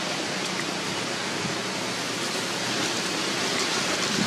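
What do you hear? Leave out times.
Steady outdoor background hiss.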